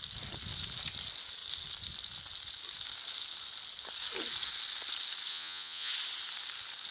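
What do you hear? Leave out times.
Slab of wild hog meat sizzling steadily in a skillet over campfire coals.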